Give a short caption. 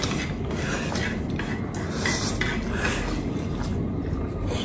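Utensils stirring noodles in a dish, with repeated light clicks and scrapes against it.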